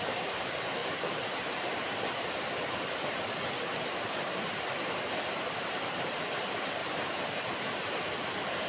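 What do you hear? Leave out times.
Waterfall pouring over a rock face into a pool: a steady, unbroken rush of falling water.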